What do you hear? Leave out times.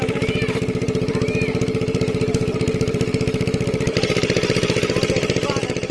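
An engine running steadily.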